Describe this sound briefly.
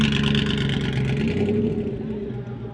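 A first-generation Ford GT's V8 idling with a deep, even beat and blipped up in two spells of revs.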